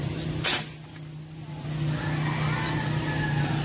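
A single sharp airgun shot about two thirds of a second in, over a steady low hum.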